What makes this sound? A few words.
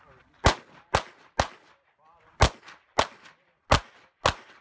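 pistol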